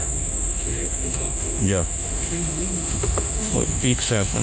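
Crickets trilling in one high, steady, unbroken tone, with faint voices talking underneath.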